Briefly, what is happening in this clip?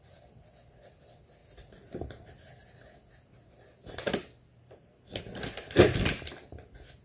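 A pen writing on the paper side of a peel pack: a run of short, faint scratching strokes.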